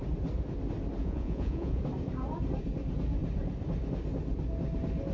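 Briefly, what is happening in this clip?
Ichibata Electric Railway train running, heard from inside the carriage: a steady low rumble of wheels on the rails.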